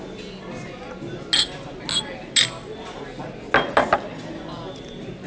Sound effects > Objects / House appliances
Shots clink down
Shot glasses clink, put down on table.
table, clink, glasses